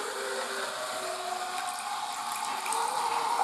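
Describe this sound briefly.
Small electric water pump in a brick-built RC fire truck running, squirting water through its hose into a ceramic mug, the pitch of the stream rising as the mug fills.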